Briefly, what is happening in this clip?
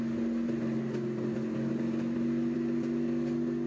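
Fire truck engine running at a steady high speed.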